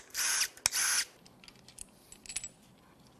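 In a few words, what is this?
impact wrench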